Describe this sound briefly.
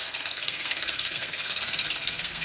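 Toy train rolling along a hand-made track of matchstick rails glued to paper: a steady whirring rattle of wheels on the rails.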